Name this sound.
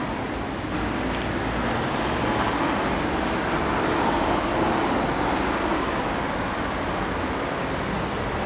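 noise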